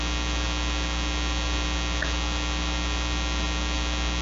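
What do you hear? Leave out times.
Steady electrical mains hum, a buzz of many even tones, with a few faint clicks from cord being handled.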